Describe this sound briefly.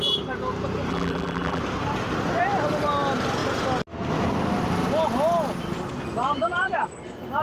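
Steady background noise like road traffic, broken by two brief dropouts.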